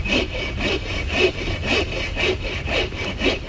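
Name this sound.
hand saw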